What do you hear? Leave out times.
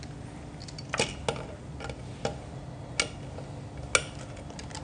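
Scattered metallic clicks and clinks of hand tools working inside an aluminium coffee-grinder base: a screwdriver on screws and wire cutters snipping zip ties.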